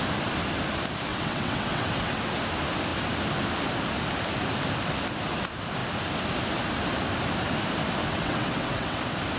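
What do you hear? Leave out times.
Mountain river in flood after heavy rain, muddy white water rushing over boulders and small falls: a loud, steady rush of water.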